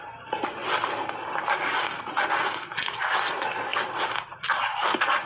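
Close-up chewing of a mouthful of soft refrozen shaved ice: continuous crackling crunches with many sharp cracks, and a short break about four seconds in.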